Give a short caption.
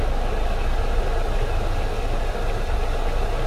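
Steady low rumble of the car's idling engine heard inside the cabin, with a few light button clicks.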